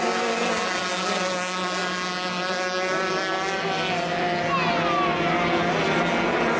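Several racing hydroplanes' engines running flat out on the water, their high-pitched notes overlapping, with one falling in pitch about four and a half seconds in as a boat passes.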